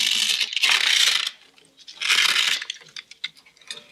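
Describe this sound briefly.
Velcro-backed sandpaper being peeled off a drum sander's drum, its hook-and-loop backing ripping loose in four pulls with short pauses between. The strip is being lifted to rewrap a section that puckers.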